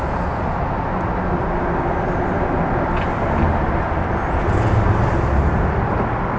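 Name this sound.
traffic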